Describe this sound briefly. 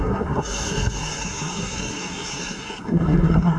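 Scuba diver breathing through a regulator underwater.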